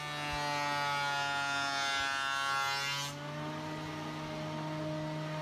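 Wood shaper running with a steady high whine while its cutter mills the edge of a wooden drawer front. For the first three seconds or so a loud, noisy cutting sound rides over the whine and the motor's pitch sags slightly under the load. After that the machine runs on steadily without cutting.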